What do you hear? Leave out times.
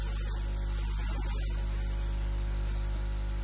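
Steady electrical mains hum, strongest at its deep fundamental, with a buzz of many steady higher tones over it, unchanging throughout.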